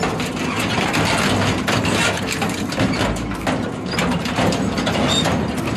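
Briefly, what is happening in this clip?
Twin-shaft industrial shredder's hook blades chewing a sheet-steel cargo bed with a diamond-plate floor: continuous irregular crunching and cracking of tearing metal over the steady drone of the machine.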